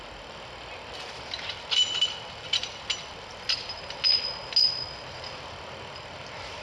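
Metal grappling hook clinking as it is handled on its rope: about half a dozen sharp metallic clinks, some ringing briefly, between one and a half and four and a half seconds in.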